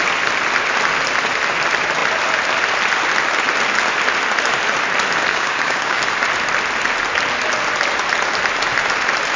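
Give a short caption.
Large audience applauding.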